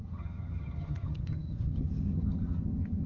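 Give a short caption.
Steady low rumble of a small fishing boat's motor.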